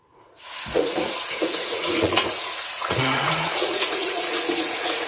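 A bathroom tap turned on under half a second in, then water running steadily into the sink.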